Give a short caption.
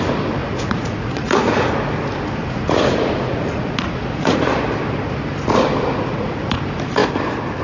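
Tennis racket strings striking a ball in a baseline rally on an indoor court.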